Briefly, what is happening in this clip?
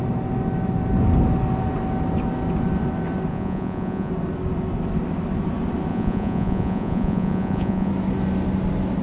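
John Deere 9500 combine's six-cylinder turbo-diesel running at a steady working speed, a constant engine hum that grows slowly quieter.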